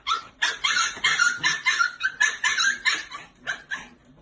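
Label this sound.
dog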